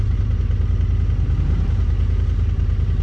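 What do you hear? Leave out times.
Side-by-side UTV engine running on a trail ride.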